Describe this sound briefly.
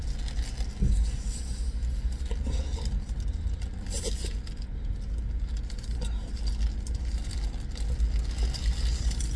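Paper food wrapper rustling and crinkling in the hands while a wrap is eaten, with bursts of crackle over a steady low rumble inside the car.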